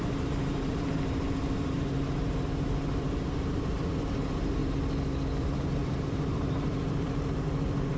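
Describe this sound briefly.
Helicopter in flight.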